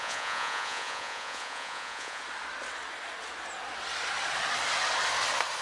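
Road traffic passing, a steady tyre hiss that swells to its loudest about four and a half to five and a half seconds in, with one short click near the end.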